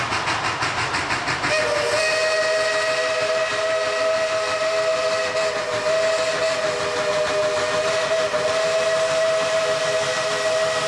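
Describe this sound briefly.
Tweetsie Railroad #12 steam locomotive working toward the listener.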